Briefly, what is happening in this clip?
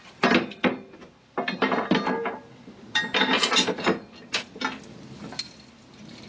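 Hand ratchet wrench clicking in about four quick bursts with pauses between, as bolts on a gooseneck hitch bracket are tightened.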